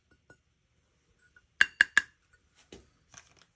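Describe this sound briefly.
A stainless steel measuring cup clinking against a ceramic bowl as powder is tipped out. There are a few light clicks.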